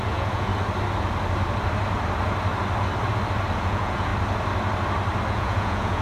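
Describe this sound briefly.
JR Hokkaido KiHa 54 diesel railcar idling at a platform: a steady, unchanging low engine drone.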